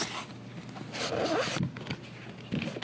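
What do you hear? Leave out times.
Hands digging through foam packing peanuts and pulling a white foam case out of a cardboard shipping box: rustling and scraping in short bursts, with a few sharp knocks.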